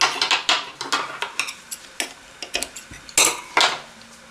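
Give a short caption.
Overlocker (serger) running in three bursts as it stitches a fabric edge, with a rapid, even stitching rhythm.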